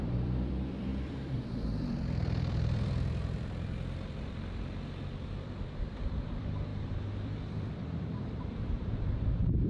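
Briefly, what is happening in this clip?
Road traffic passing on a busy road: a steady wash of vehicle engines and tyres.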